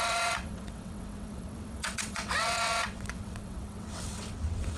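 Olympus Trip AF 51 compact film camera firing twice. Each time comes a quick run of three clicks from the shutter, then about half a second of whirring from the film-advance motor, its pitch rising briefly and then holding steady. The first whir opens the sound and the second set comes about two seconds in, with a faint rustle of the camera being handled near the end.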